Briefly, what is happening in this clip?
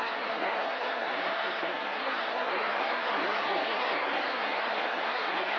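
Ocean surf as a steady, even rushing noise that swells only slightly in loudness, with no single wave breaking out from it.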